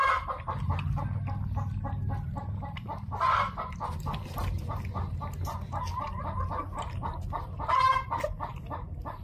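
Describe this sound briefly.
Chicken clucking.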